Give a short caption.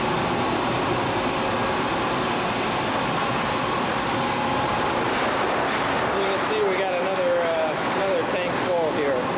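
Screw press and surrounding processing-plant machinery running steadily and loudly as the press discharges egg-shell press cake.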